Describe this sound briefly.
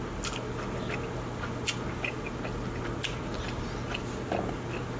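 Close-up eating of king crab: wet chewing and smacking of crab meat, with many short clicks and cracks as the crab leg shells are handled and pulled apart.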